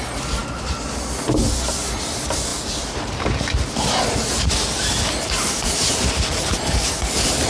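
Bowling ball being handled and wiped with a microfiber towel: faint rubbing with scattered light knocks and clicks, the loudest about a second in and near four and a half seconds in.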